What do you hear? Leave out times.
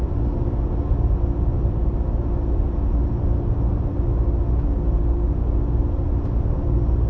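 Steady hum of a stationary Sanyo Electric Railway electric train's onboard equipment while it waits at a station. A few steady tones sit over a low rumble, with no change in pitch or level.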